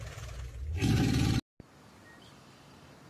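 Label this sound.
crocodile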